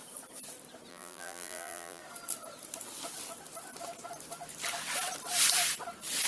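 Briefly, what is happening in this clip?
Short hand broom swishing and scraping over a wet mud floor in many quick, uneven strokes, spreading a cow-dung and water slurry to plaster the ground. Chickens cluck in the background.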